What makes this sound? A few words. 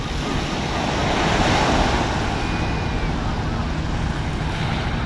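sea waves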